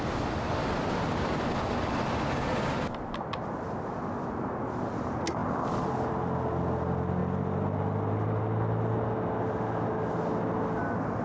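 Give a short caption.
City street traffic ambience of passing cars, from a designed film soundtrack.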